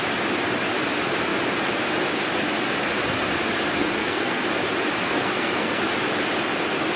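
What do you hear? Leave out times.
Heavy rain falling steadily on a corrugated metal roof, an even unbroken hiss.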